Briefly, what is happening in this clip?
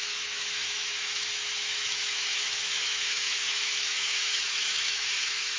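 Model 651 series train running along the track past the camera: a steady hiss of wheels and motor with a steady hum underneath, growing a little louder as the cars pass close.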